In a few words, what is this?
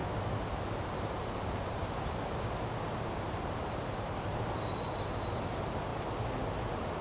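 bird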